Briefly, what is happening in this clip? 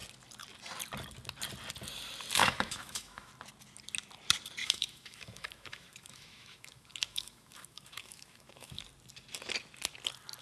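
Close-miked ASMR eating sounds: chewing mutton biryani and samosa eaten by hand.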